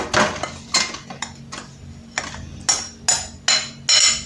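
A metal spoon scraping and then tapping against a glass bowl to knock out a biscuit-and-butter crumb mix. It starts with a scrape of crumbs, and from about three seconds in there is a quick run of sharp taps, each with a short high ring of glass.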